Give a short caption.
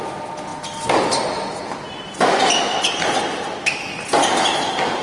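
A tennis rally.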